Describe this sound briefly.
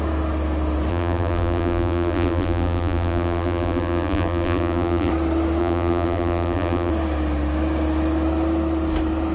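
Heavy diesel engine of construction machinery running steadily at high revs.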